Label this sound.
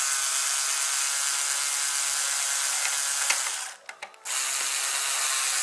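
electric ratchet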